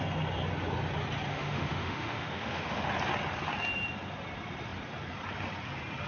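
Mahindra Thar's engine running low and steady as the vehicle rolls slowly past and away, heard faintly from the roadside. The engine and tyre noise swells briefly about three seconds in, then drops.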